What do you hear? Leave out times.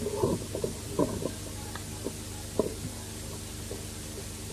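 Steady electrical hum and hiss of a home-made demo recording, with scattered faint knocks and short noises.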